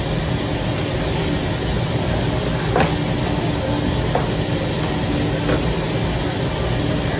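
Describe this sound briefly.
Steady hiss from the stove, where a large pot is steaming, broken by two sharp knocks.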